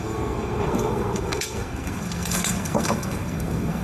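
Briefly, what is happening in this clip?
Handling noise: a few sharp clicks and light metallic rattles.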